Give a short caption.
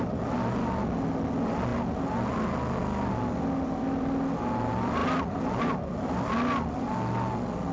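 Unlimited light hydroplane engine running hard under way, heard from inside the cockpit.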